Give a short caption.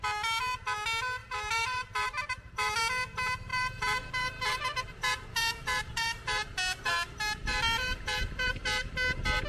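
A bus's multi-tone 'telolet' (basuri) horn playing a fast tune of short notes.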